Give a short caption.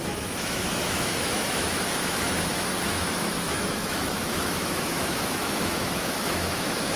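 Floodwater of a swollen river rushing and churning past bridge piers, a loud steady roar, with wind buffeting the microphone.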